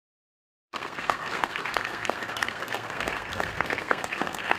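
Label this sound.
applause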